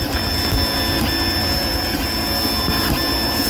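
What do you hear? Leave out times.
Single-extruder FDM 3D printer printing a layer of PLA.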